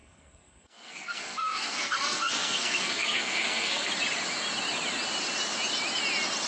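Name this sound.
birds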